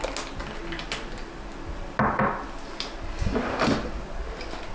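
A drawer being opened and shut, with clicks and knocks from a small bottle being handled and set down. The loudest knocks come about two seconds in and again about three and a half seconds in.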